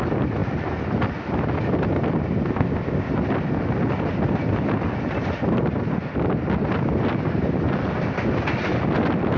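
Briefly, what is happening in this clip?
Awam Express passenger train running along the track, heard from an open coach doorway: a steady loud rumble of wheels on rail mixed with heavy wind buffeting the microphone.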